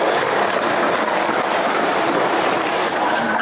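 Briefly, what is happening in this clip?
Drift car engine revving hard up and down as the car slides sideways, with its rear tyres squealing and skidding as they spin up smoke. A few sharp cracks break through the engine noise.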